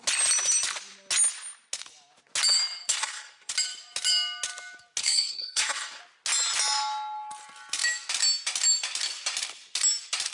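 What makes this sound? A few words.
gunshots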